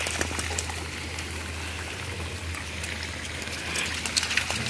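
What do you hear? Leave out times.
Dogs' paws splashing through shallow, muddy creek water: a scatter of small splashes and slaps over a steady wash of water noise.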